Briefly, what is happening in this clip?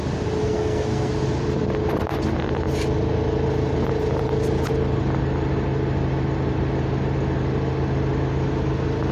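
Steady drone of factory machinery with a constant hum, broken by occasional sharp knocks and clanks.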